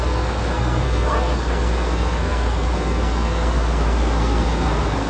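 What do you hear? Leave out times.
Steady outdoor rumble and hiss.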